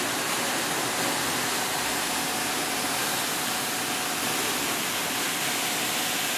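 Steady rush of water jets spraying from the overhead spray bars of a strawberry washing machine onto fruit on its conveyor.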